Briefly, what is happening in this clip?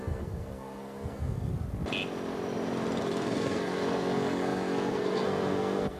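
Several motorcycle and scooter engines running as a group rides slowly along a street, with street noise. The sound changes abruptly a few times.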